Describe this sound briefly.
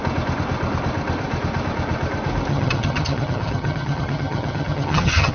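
Yamaha SR single-cylinder four-stroke motorcycle engine idling steadily.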